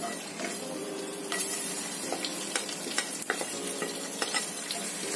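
Mustard and cumin seeds spluttering and sizzling in hot oil in a nonstick frying pan, with many small pops, while a plastic spatula scrapes and stirs them. Chopped garlic drops into the oil about four seconds in.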